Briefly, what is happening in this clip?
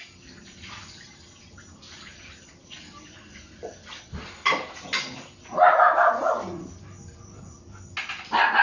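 Puppies barking and whining as they play.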